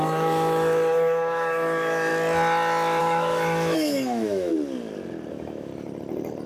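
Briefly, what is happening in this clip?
Mitsubishi TL231 two-stroke brush-cutter engine idling.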